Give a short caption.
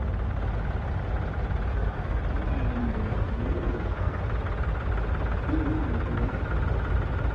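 Engines of several vintage Volvo BM tractors running at low revs as they drive slowly past one after another, a steady, overlapping chugging with a strong low rumble.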